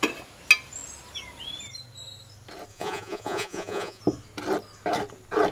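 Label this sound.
spoon stirring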